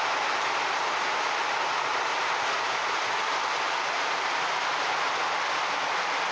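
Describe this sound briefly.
Heavy rain falling steadily, a loud even hiss with no letup.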